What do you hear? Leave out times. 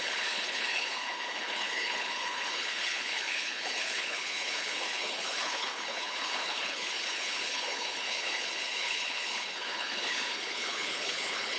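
Cars of a mixed freight train rolling past: a steady rush of steel wheels on rail, with thin, high wheel squeals coming and going.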